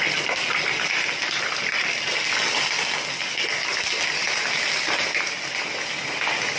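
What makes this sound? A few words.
frying oil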